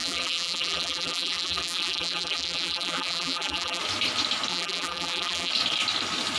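Oil sizzling steadily in a wok as urad dal, mustard seeds and crushed garlic fry, with scattered sharp pops.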